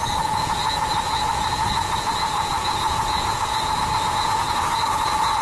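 A steady chorus of calling animals: a lower and a higher drone that throb several times a second and grow a little louder near the end.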